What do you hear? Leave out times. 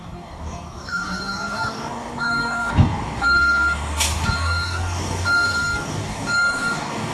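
CNG Peterbilt 320 recycling truck pulling away, its engine note falling and fading.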